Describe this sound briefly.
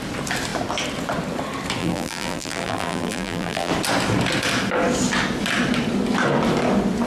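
Tableware clinking.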